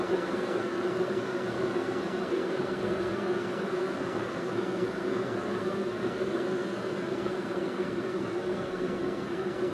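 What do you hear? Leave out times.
Russell Hobbs electric kettle switched on and heating water.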